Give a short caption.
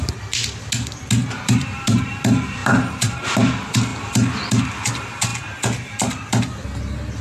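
A pestle pounding a wet, coarse masala of green chillies, garlic, ginger and whole spices in a stone mortar.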